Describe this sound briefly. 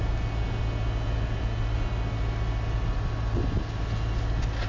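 Heavy diesel engines of a CAT asphalt paver and a dump truck running steadily.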